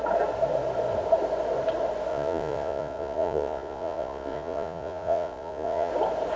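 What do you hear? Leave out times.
Steady underwater hum of a deep diving pool, heard by a submerged camera: a constant drone with no distinct events.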